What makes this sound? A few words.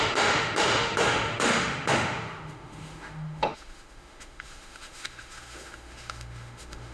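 hammer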